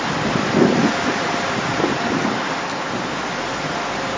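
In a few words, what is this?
electric train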